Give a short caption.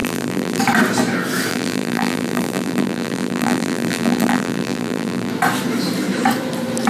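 Scattered sharp clicks and light knocks from a table under two straining arm wrestlers, over a steady low hum.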